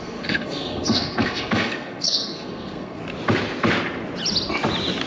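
Sharp clicks and knocks from a cordless power tool being handled while a fabric sock is fitted over it; the tool is not running. A bird chirps in short calls repeated every second or so behind it.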